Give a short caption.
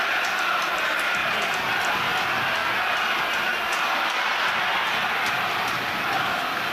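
Steady din of a football stadium crowd, a dense mix of many voices.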